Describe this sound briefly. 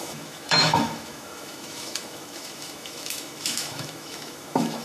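Cleaver chopping fresh leaves on a wooden chopping board.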